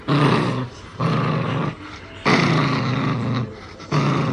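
Maltipoo puppy growling in play while tugging on a rope toy: four growls of about a second each, with short pauses between them.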